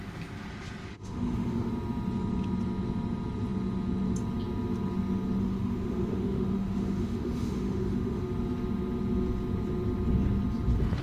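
Electric train running, heard inside the passenger car: a steady hum made of several even tones over a low rumble. Quieter station ambience before an abrupt cut about a second in.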